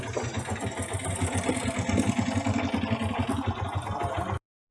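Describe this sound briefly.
A small vehicle engine running with an even pulsing beat.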